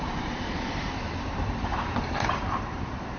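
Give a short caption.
Solaris NGT10 low-floor tram running past on street track, a steady rumble.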